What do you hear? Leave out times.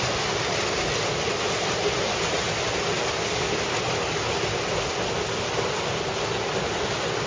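Steady rush of water from a mountain stream cascading over rocks into a rock pool.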